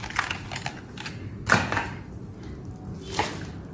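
Clear plastic packaging of a set of makeup brushes being handled and opened: a scatter of small clicks and crinkles, with a louder crackle a little under two seconds in and another near three and a half seconds.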